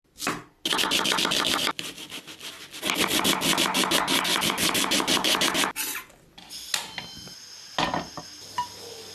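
Kitchen knife rapidly chopping red onion on a wooden cutting board, about ten strokes a second, in two runs: a short one, then a longer one of about three seconds. A few separate knocks follow near the end.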